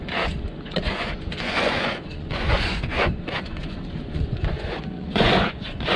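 Sand being scooped with a plastic scoop and scattered onto a wet deck coating: irregular scrapes and rushing swishes, several times.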